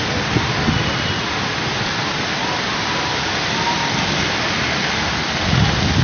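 Heavy rain falling, a steady dense hiss. Low rumbling buffets of wind on the microphone come near the end.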